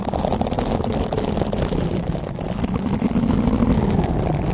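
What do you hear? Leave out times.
Silicone exfoliating scrubber rubbed against the ASMR microphones in slow, repeated strokes, a dense continuous rubbing noise that swells and eases with each stroke.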